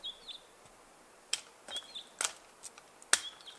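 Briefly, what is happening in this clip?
Hand saw cutting firewood.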